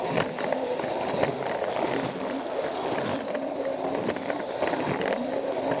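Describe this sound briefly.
Battery-powered Plarail toy train running on plastic track, heard up close from the car carrying the camera: its small motor whirs steadily while the wheels rattle and click along the track.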